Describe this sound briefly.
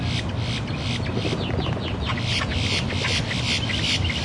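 Male boat-tailed grackles calling in courtship display.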